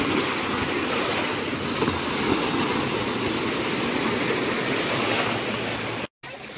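Small waves breaking and washing over the shallows at the water's edge: a steady rushing with a low rumble under it. It cuts off abruptly near the end.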